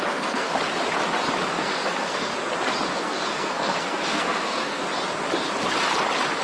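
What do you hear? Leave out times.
Mountain valley stream rushing steadily.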